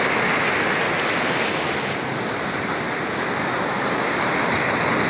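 Surf breaking and washing up the beach: a steady rush of waves and foam that eases a little in the middle and builds again toward the end.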